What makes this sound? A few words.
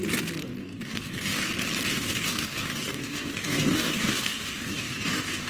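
plastic bag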